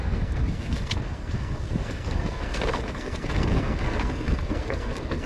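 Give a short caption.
Wind buffeting an action camera's microphone on a moving mountain bike, a steady low rumble over the rolling of the tyres on a dirt trail, with a few scattered clicks and knocks.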